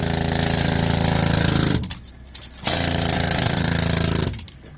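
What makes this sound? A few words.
mining machinery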